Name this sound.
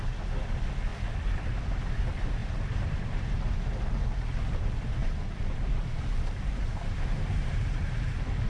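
car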